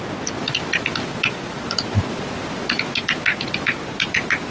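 Typing a username and password on a computer keyboard: a short run of keystrokes about half a second in, then a longer, quicker run of about ten keystrokes from about three seconds in.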